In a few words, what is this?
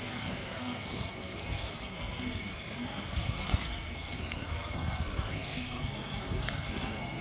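cricket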